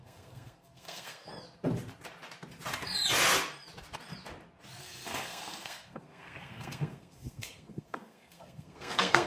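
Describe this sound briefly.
Workshop handling noises as quick-release bar clamps are loosened and pulled off a wooden cabinet: a run of clicks, knocks and scrapes.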